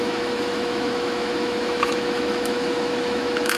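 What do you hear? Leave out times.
Scattered light clicks and taps of the plastic front panel and circuit board of a Roberts RD60 DAB radio being handled and fitted back into place, over a steady hum with one constant note.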